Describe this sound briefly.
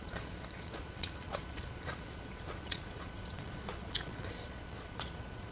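Person chewing a hand-eaten meal of rice and greens, with lip smacks and sharp wet mouth clicks at irregular intervals.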